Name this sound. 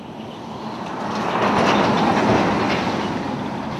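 steam train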